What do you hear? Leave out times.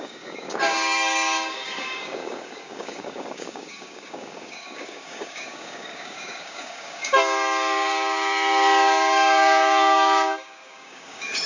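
Union Pacific diesel locomotive sounding its horn.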